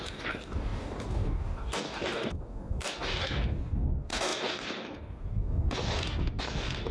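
Single rifle shots from M27 Infantry Automatic Rifles firing 5.56 mm rounds, about seven or eight shots at irregular intervals rather than bursts. Each crack trails off in a long echo.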